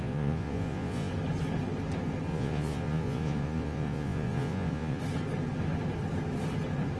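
A steady low machine hum runs throughout. Over it come a few light, scattered knife strokes against a wooden cutting board as raw salmon is sliced for sashimi.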